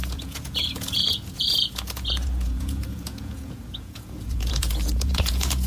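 Day-old chicks peeping, a handful of short high peeps in the first couple of seconds, over a low rumble. A couple of sharp taps come near the end.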